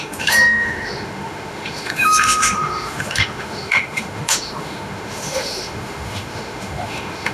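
Large plastic building blocks clacking and knocking together as they are pressed onto a row, with the sharpest clacks about three and a half and four seconds in. A few short, clear ringing tones sound among them, near the start, around two seconds in and near the end.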